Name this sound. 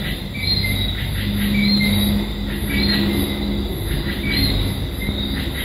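cricket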